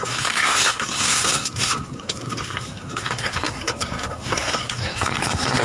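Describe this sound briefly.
Parcel packaging being torn open and crumpled by hand: a plastic courier mailer and the wrapping inside it, in irregular rustling, crackling and tearing bursts.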